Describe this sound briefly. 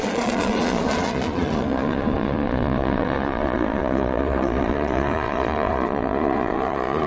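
Loud, steady jet engine noise from a delta-wing fighter jet flying past.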